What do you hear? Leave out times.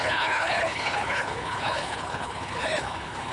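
Jeep Wrangler Rubicon's engine running steadily at idle, with scattered distant shouts and chatter of people standing around it.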